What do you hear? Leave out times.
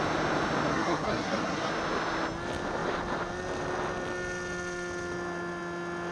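Seawind model seaplane in flight, heard from a camera on the aircraft: a steady motor-and-propeller hum with wind rushing over the microphone.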